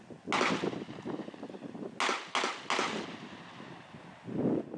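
Shooting a .308 bolt-action rifle at steel targets: a loud crack with a ringing tail about half a second in, then three quick sharp metallic clicks about two seconds later as the bolt is worked.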